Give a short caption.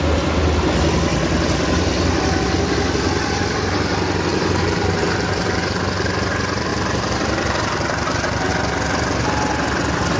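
Passenger train coaches rolling slowly past: a steady rumble with a low engine hum, and short high tones coming and going.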